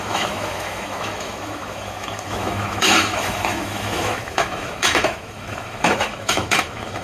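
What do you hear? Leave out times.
Metal ladle stirring chicken and thick masala paste in an aluminium pressure cooker, knocking and scraping against the pot in irregular clinks.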